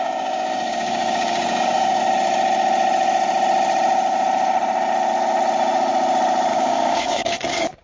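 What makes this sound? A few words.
wood lathe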